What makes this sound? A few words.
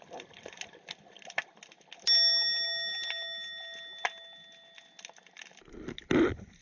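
chime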